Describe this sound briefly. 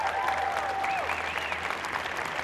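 A large audience applauding.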